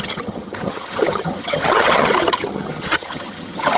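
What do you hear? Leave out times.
A long pole sloshing and churning water, slush and broken ice in a hole cut through the ice, with small knocks and scraping.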